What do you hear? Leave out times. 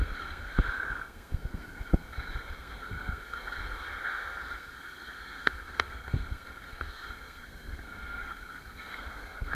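Skis sliding and scraping over chopped-up piste snow on a downhill run: a continuous swishing hiss with low rumbling swells. A few sharp knocks break through.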